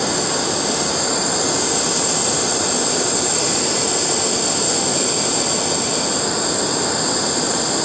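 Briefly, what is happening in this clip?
Handheld butane torch flame hissing faintly and steadily.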